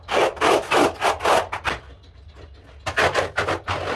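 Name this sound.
trowel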